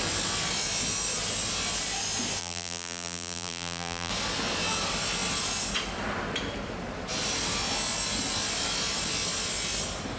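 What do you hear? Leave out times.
A saw cutting through the tail joint of a giant bluefin tuna: steady rasping.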